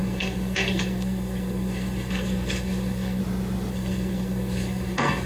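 Light clacks and a sharper knock of kitchen things being handled on a countertop, the knock loudest near the end, over a steady low hum.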